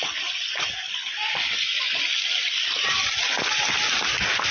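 Steady rushing of flowing water, growing a little louder, with footsteps scuffing and knocking on rocks and gravel, more of them near the end.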